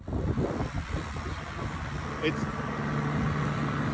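Street traffic outdoors: a steady low rumble of passing vehicles, with a low engine hum joining about two seconds in.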